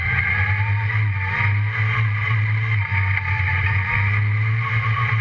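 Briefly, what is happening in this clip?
Off-road buggy's engine running under way on a dirt track, its pitch rising and falling repeatedly as the throttle is worked, over a steady low drone.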